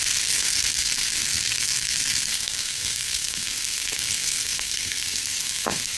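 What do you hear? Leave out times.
Avocado wedges and red and yellow bell pepper strips sizzling as they fry in a pan, with a few light clicks scattered through.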